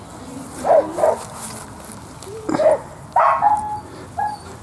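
A dog barking and yipping in several short calls; the loudest come about a second in and about three and a half seconds in.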